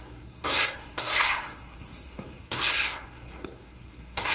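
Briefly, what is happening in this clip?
Metal spatula scraping and clattering across a Camp Chef Gridiron steel griddle top as it tosses and pushes frying steak fries, in quick runs of short strokes with brief pauses. The fries sizzle lightly underneath.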